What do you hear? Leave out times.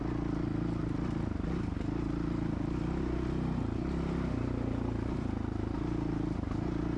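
Honda CRF450L dirt bike's single-cylinder four-stroke engine running under way, its pitch rising and falling with the throttle.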